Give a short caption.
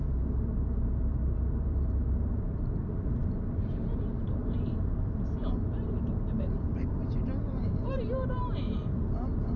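Steady rumble of road and engine noise heard inside the cabin of a moving car.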